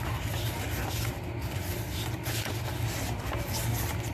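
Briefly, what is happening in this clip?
Banknotes being handled by hand.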